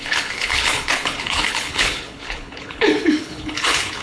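Crinkling and rustling of a plastic packet being torn open by hand, a quick irregular run of crackles.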